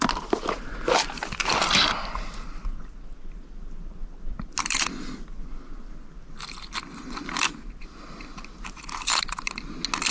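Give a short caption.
Irregular close-up clicks, crackles and crunches of hands working with fishing tackle, swapping one lure for another.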